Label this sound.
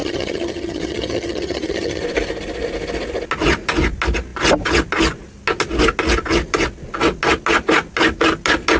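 file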